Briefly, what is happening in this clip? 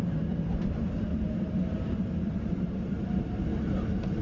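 Cabin noise of a Boeing 737-800 taxiing.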